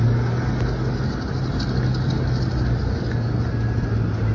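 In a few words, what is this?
vehicle engine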